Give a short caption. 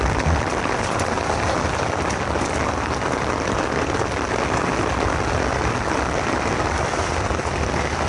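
Steady rain falling, an even hiss.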